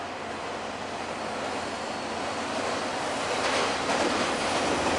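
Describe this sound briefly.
Long freight trains running past on an elevated line: a steady rumble and clatter of container-wagon wheels over the rail joints.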